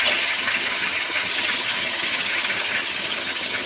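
Raw meat pieces sizzling in hot oil among browned fried onions in a cooking pot, a steady frying hiss that slowly eases as the meat cools the oil.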